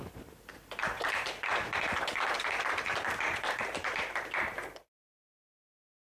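Audience applauding with many separate, irregular claps, starting about a second in and cut off suddenly about five seconds in.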